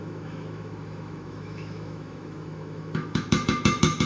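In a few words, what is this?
can tapping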